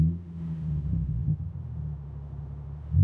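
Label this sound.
car exhaust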